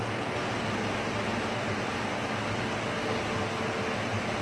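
Steady room noise: an even hiss with a faint steady hum and no distinct events, of the kind an air conditioner or fan makes.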